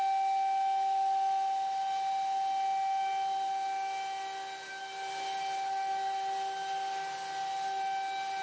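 CNC router spindle running with a steady high whine as its bit carves grooves into a wooden panel, with a lower hum that swells and fades.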